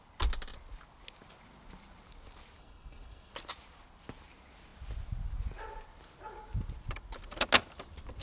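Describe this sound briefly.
Camera handling and walking noise.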